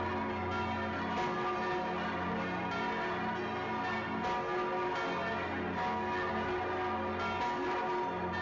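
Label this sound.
church bell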